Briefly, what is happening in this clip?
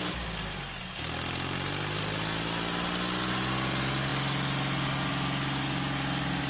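Two diesel tractor engines, a John Deere 5050D and a modified Sonalika, at full throttle under heavy load as they strain against each other on a chain.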